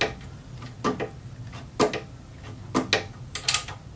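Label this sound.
wrench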